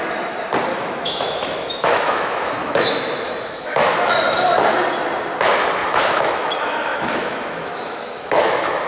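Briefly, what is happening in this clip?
Paddleball rally.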